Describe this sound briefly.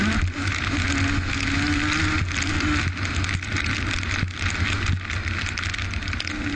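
Motocross dirt bike engine heard from an onboard camera, revving up and backing off several times as the rider goes through the gears, with a loud steady rushing noise over it from wind on the microphone.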